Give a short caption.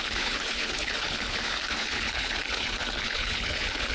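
Mountain bike ridden over a snowy forest trail: a steady crunching and crackling of the tyres on packed snow.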